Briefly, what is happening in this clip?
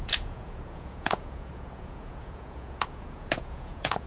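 A dozen or so sharp, irregularly spaced clicks and taps over a faint low room hum, as from objects being handled or set down.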